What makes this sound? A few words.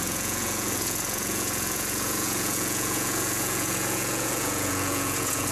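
lawn mower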